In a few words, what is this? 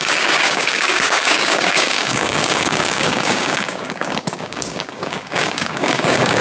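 plastic bag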